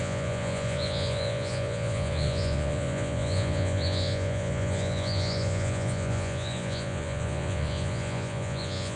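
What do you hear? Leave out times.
Light rain falling, with small birds chirping again and again and a low steady rumble underneath.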